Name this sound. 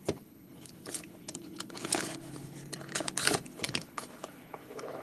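shrink wrap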